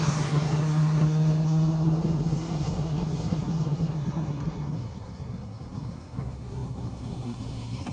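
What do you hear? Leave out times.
Diesel engine of a John Deere 720 tractor running steadily under load as it pulls a no-till Happy Seeder through straw stubble.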